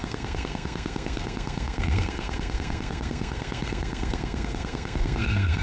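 A rapid, even clicking or rattling, about ten clicks a second, heard through a camera at the water's surface.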